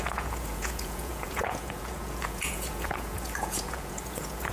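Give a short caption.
Close-miked biting and chewing of a frozen watermelon-shaped ice pop, with wet mouth clicks and a few sharp bites.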